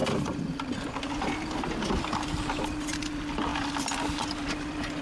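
Irregular clicks and knocks of a wire crab trap and crabs being handled, the loudest knock just after the start, over the steady hum of a boat motor.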